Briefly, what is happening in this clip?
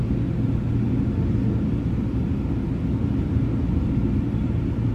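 Steady low hum and rumble inside a CTrain light-rail car at a station platform.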